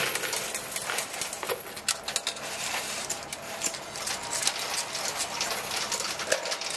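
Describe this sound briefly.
Quarters dropping and clinking on the shelves of a coin pusher machine: a continuous jangle of many small metallic clicks as coins fall and are shoved along the pusher shelf.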